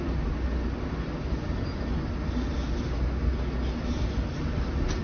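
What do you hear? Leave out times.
Cabin noise of a 2008 MAN 16.240 Designline bus under way: a steady low diesel-engine and road rumble.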